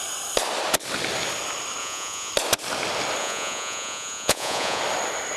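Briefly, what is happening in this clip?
Multi-shot consumer firework going off.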